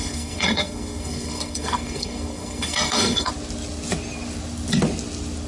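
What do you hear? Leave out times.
Steak knife and fork clinking and scraping against a dinner plate while cutting into a cooked ribeye steak: a few sharp clinks scattered through, over a faint steady hum.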